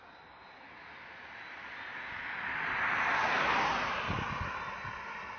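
A car coming up from behind and passing close by: its tyre and engine noise swells to a peak about three and a half seconds in, then fades with a falling pitch as it drives away.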